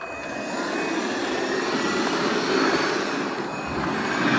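Bissell Bolt cordless vacuum's detachable handheld unit switched on and running: a steady rush of air under a thin motor whine that rises slightly in pitch.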